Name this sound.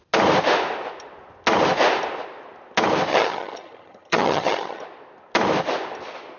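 pistol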